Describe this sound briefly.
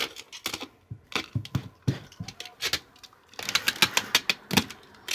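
Clear packing tape being pulled off the roll in several crackling, ripping bursts and smoothed down onto a cardboard box, with rubbing of hands on the tape and cardboard.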